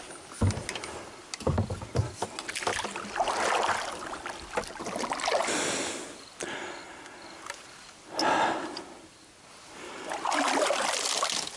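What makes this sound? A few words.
kayak paddling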